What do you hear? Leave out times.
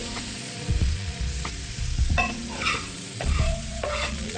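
Thick steaks sizzling as they sear on a stovetop griddle, with knocks and clicks of metal tongs and a spatula against the meat and griddle.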